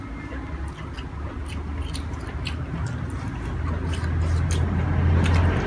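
A person chewing and eating hog-plum salad by hand, with many short scattered clicks and smacks. A low hum rises and grows louder in the second half.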